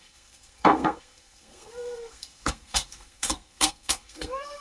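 Domestic cat meowing twice, complaining, each meow rising and falling in pitch, about two seconds in and near the end. In between come a loud knock about a second in and several short sharp clicks of a spatula against a stainless steel mixing bowl.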